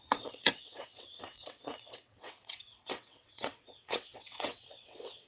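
Close-miked chewing of spicy aalu nimki, with crisp crunches as the fried nimki pieces break between the teeth. The two loudest crunches come in the first second, then a steady run of crunches about twice a second.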